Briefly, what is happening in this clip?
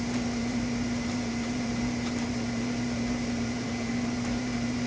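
Steady low electrical hum over a faint even hiss: room tone with a constant low pitch and no distinct events.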